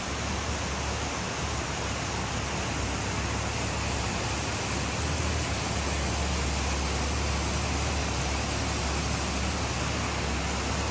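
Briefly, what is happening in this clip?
Rain falling steadily, an even hiss.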